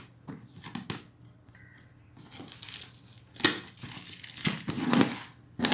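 Clear packing tape being peeled and torn off a cardboard box, the plastic crinkling in short, uneven rips, with the loudest, longest tear near the end.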